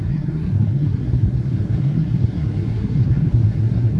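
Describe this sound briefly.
Cabin noise of a Boeing 777 taking off, heard from a seat over the wing: the engines at takeoff thrust and the rushing air make a loud, steady low rumble as the jet leaves the runway and climbs.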